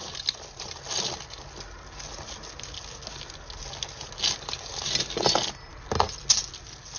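A tangled mass of costume jewellery jingling and clinking as hands work at the knot: fine metal chains, charms and beads tapping together in a constant irregular patter, with a few sharper clinks about four and a half to six and a half seconds in.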